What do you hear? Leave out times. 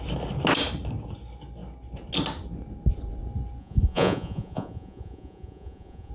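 Metal bar clamp being handled and fitted against wood.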